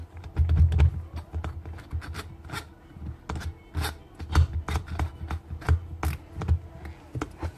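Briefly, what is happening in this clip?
Irregular clicking and knocking from a Milwaukee cordless drill's chuck being worked loose by hand, with a hex key clamped in its jaws as a lever. A few heavier thumps come from the drill being handled against the floor.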